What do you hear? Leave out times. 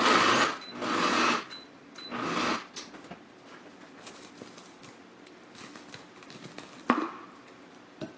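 Plastic personal-blender cup and blade base being handled: knocks, clatter and rustling of crushed Flamin' Hot Cheetos.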